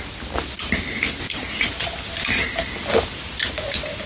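Two people drinking from bottles: quiet swallowing, lip and mouth noises, heard as a string of short, irregular clicks.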